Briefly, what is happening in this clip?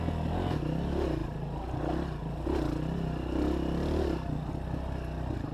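Honda 230 dirt bike's single-cylinder four-stroke engine running at speed on a dirt trail, revving up and down with the throttle. A few knocks and rattles come from the bike over the bumps.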